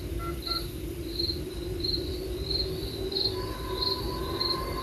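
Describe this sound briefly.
Pet water fountain running quietly, with a low steady hum under a faint hiss.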